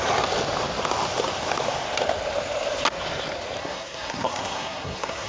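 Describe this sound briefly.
Skateboard wheels rolling on concrete, broken by several sharp cracks of tail pops and board landings.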